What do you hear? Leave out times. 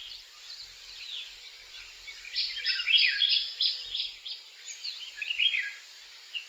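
Several songbirds chirping and singing, with quick trills of evenly spaced notes now and then.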